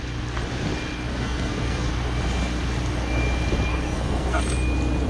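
A small boat's outboard motor running steadily with a low hum, under wind rushing over the microphone and water noise from the hull moving through the bay.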